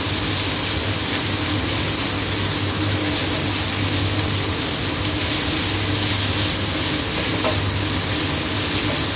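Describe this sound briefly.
Shrimp, meat strips, carrot and fish cake slices sizzling in oil in a nonstick wok while a silicone spatula stirs and turns them.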